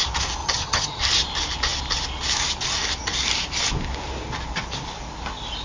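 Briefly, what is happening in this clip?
A stiff paintbrush, hardened with dried shellac, scrubbing French polish onto a card carriage side in quick short strokes, its bristles scratching on the card.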